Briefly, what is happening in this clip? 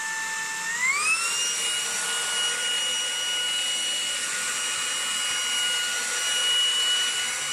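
Vax ONEPWR Blade 4 cordless stick vacuum motor running with a steady high whine.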